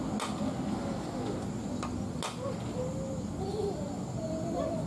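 A small hammer taps a wooden hand plane: two sharp taps about two seconds apart, the second the loudest, with a lighter tick just before it. These are the taps that set the plane's blade. Birds chirp faintly in the background.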